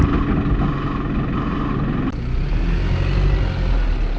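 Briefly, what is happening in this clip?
Isuzu NPS 75-155 4x4 truck's four-cylinder turbo-diesel engine running at low revs as it crawls over a rutted dirt track.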